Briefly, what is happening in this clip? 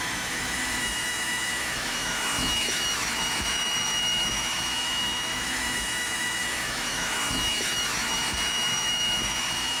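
Robot vacuum cleaner starting up: a couple of short beeps.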